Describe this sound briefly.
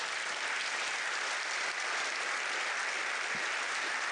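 A large audience in an auditorium applauding steadily.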